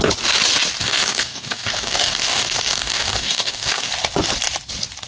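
Bubble wrap crinkling and crackling as it is snipped with scissors and pulled off by hand, in irregular bursts of small crackles, busiest in the first second and a half and quieter near the end.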